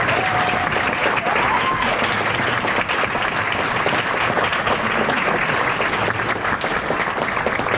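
An audience applauding, a dense clatter of many hands clapping, with a few voices over it in the first couple of seconds.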